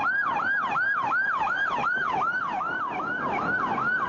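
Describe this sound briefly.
Police siren.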